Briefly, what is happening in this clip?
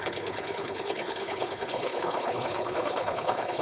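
A metal lathe spinning a hole saw as it cuts a notch into thin-wall steel tube: a steady machine whir with a fast grinding chatter from the teeth in the metal.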